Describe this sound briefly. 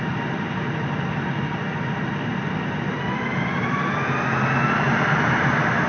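John Deere 6430 tractor's diesel engine working under load on a PTO dynamometer.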